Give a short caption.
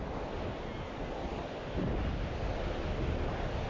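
Sea surf washing on a sandy beach, with wind buffeting the microphone.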